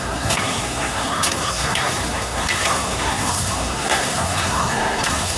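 Oyster omelet frying on a hot griddle, a steady sizzle broken by sharp metal clicks of a spatula against the griddle about once a second.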